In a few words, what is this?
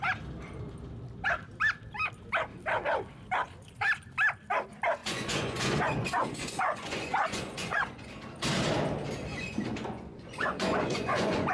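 dog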